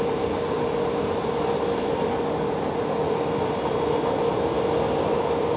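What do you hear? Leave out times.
Passenger train running, heard from inside the carriage: a steady rumble of rolling noise with a constant hum.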